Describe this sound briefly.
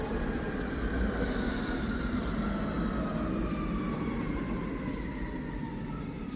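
Léman Express Régiolis electric train arriving at an underground station platform and slowing, its drive whine falling steadily in pitch as it decelerates.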